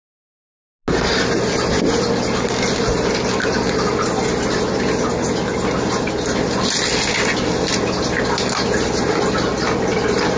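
Starts with about a second and a half of dead silence, then faint crackling, rustling and light clicks as crunchy fried frog legs are handled and pulled apart by hand on a paper towel, over a steady low background hiss.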